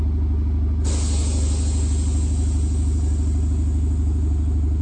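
Turbocharged four-cylinder engine of a 2017 Chevrolet Camaro idling with a steady low hum. A steady hiss joins it suddenly about a second in.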